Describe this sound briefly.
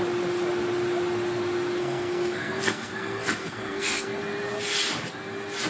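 Vintage Hoover cylinder vacuum cleaner switched on: the motor runs up to speed within a moment and holds a steady whine.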